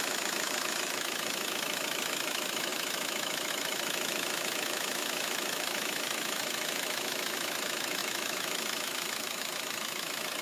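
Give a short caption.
Volkswagen Passat B6's 1.9 TDI four-cylinder turbodiesel idling steadily.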